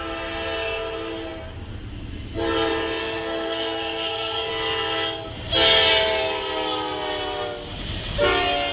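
Norfolk Southern freight locomotive's multi-chime air horn sounding four long blasts at a road crossing as the train passes. The horn is loudest and drops in pitch as the locomotives go by about five and a half seconds in, over the steady rumble and clatter of the train's wheels on the rails.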